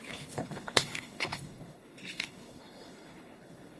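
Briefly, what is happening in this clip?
Hands pressing moss and potting media in around orchid roots in a thin clear plastic pot. The plastic and the packing material rustle and crinkle on and off.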